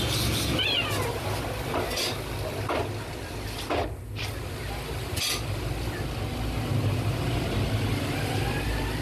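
A cat meows over a steady low background rumble, with a few sharp clicks.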